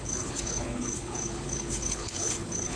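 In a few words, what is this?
cricket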